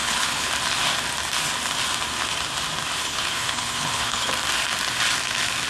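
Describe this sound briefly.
Onions, leek and doenjang–gochujang paste sizzling as they stir-fry in an earthenware ttukbaegi, with a wooden spatula scraping and stirring through them.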